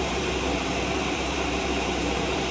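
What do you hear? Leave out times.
Countertop blender running steadily at full speed, pureeing fried chicken with water into a thick sludge.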